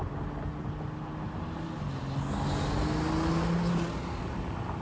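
Toyota GR Supra driving and accelerating, heard from inside the car: the engine note climbs in pitch for about two seconds and breaks off about three and a half seconds in, over heavy wind and road noise.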